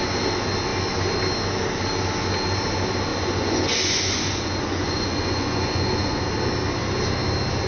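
Steady hum and rumble inside an MP89CC rubber-tyred metro car, with one short hiss about halfway through.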